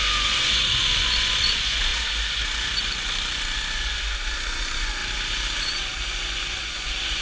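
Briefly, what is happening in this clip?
Go-kart engine heard onboard while lapping a wet track, its revs rising and falling through the corners over a steady rush of noise.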